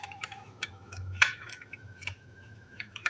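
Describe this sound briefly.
Small plastic model-train parts clicking and tapping as they are handled, pulled apart and set down, in irregular clusters of sharp clicks.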